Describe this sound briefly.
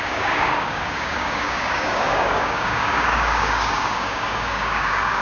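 A car passing on the road.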